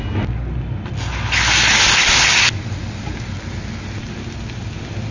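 A loud hiss lasting about a second, starting suddenly about a second in and cutting off abruptly, over a steady low hum.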